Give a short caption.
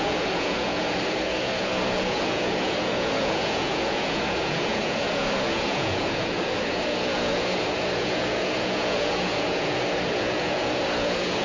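Car and motorcycle engines running and revving continuously as they circle the vertical wooden wall of a well-of-death stunt drum. The sound is loud and unbroken, its pitch rising and falling with the throttle.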